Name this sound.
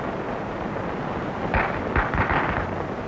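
soundtrack hiss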